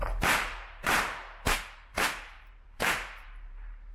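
Small stick firecracker going off: five sharp bangs about half a second apart, each dying away quickly, the last a little under a second after the fourth.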